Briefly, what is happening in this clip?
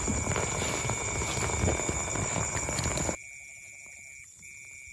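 Night insects, crickets by the sound of it, trilling steadily in high continuous tones.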